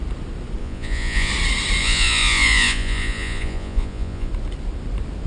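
Cordless drill driving a screw up into drywall ceiling. The motor whine falls in pitch as the screw bites, then stops abruptly about two and a half seconds in.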